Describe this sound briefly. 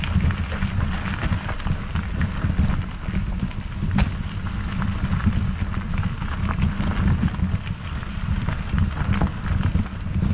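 Wind buffeting the microphone of a camera on a moving bicycle, a steady low rumble mixed with the hiss of tyres rolling on the trail.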